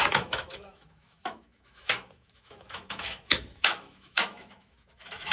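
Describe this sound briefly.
Irregular short knocks, clicks and scrapes of cable and a fishing rod being worked through a metal ceiling grid, with faint voices now and then.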